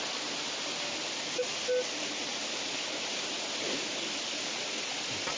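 Steady rushing of a small waterfall, with two short beeps from a metal detector about one and a half seconds in, signalling a metal target in the ground.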